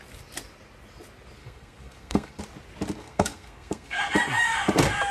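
A few sharp clicks and knocks from hands working on a car's plastic air intake duct, then a rooster crowing loudly near the end, one long call.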